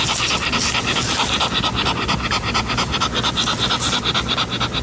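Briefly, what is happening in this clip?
A small terrier-type mother dog panting fast and steadily while in labour, as the next puppy in its amniotic sac is being delivered.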